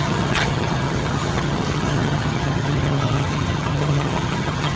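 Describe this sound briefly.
Steady city street traffic rumble.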